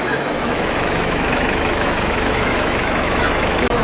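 Street traffic noise with a motor vehicle engine running close by, a steady low hum under the general street din. It breaks off abruptly just before the end.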